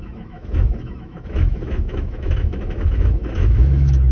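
Duramax 6.6 L V8 turbodiesel being cranked on a cold start, with a low surge about once a second. About three and a half seconds in it catches and settles into a steady run, heard from inside the cab.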